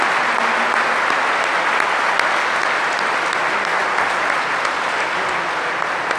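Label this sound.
applause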